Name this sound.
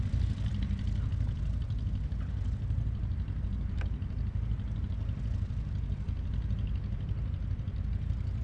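airplane engine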